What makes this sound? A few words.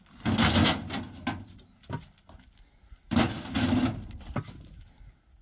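concrete block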